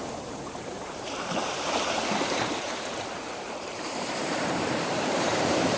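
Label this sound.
waves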